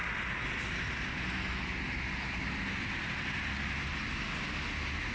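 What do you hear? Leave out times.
Steady city street traffic noise, a continuous low rumble of road vehicles.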